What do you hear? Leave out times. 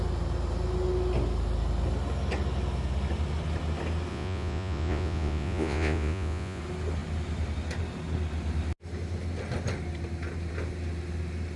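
Diesel engines of a Cat 312B excavator and a loaded dump truck running, with a steady whine over the engine rumble and a few sharp knocks of the digging work.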